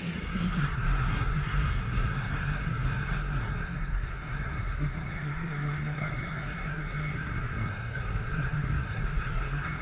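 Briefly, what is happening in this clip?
Steady engine drone mixed with wind rushing over the microphone, as a dirt bike with a thrown chain is towed on a rope behind a quad along a gravel track.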